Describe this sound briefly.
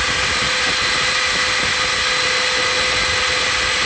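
Makita DHP486 18V brushless cordless hammer drill boring through a steel tube with a twist bit.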